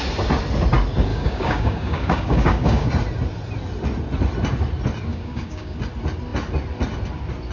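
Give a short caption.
Hiroshima Electric Railway streetcar rolling past close by, its wheels clicking over the rail joints and points with a low running rumble.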